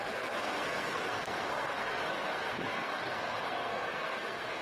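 Jet engines of an AirAsia Airbus A320-family airliner rolling down the runway: a steady, distant roar that slowly fades, with a brief sharp click about one and a half seconds in.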